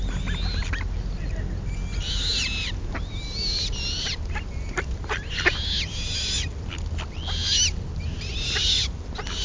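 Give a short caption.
Young Eurasian coots calling.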